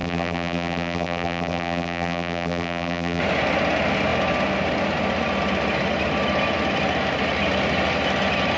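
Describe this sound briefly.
Kubota tracked combine harvester running steadily as it cuts standing rice: its diesel engine and threshing machinery make one constant drone, loud and even throughout.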